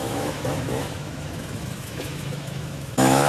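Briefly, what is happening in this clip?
Enduro dirt bike engines revving up and down under load as riders climb a loose, rocky slope, the pitch rising and falling with the throttle.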